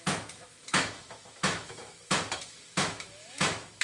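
Metal spatula knocking and scraping against a steel wok while stirring pork belly pieces frying in oil, a steady rhythm of about six sharp clanks, each ringing briefly.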